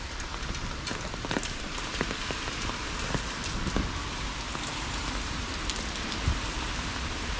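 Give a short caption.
Steady rain falling, with many separate drop hits heard as small clicks over an even hiss.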